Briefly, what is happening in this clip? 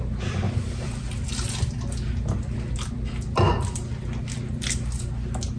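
Hands working wet meatball mixture, with soft squishing and scattered knocks and clicks of a scoop and utensils against a bowl or baking pan.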